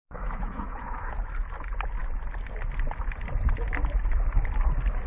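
Sound picked up by an action camera underwater while snorkeling: a low, muffled water rumble with scattered crackling clicks and a faint steady high whine. It starts after a split-second gap.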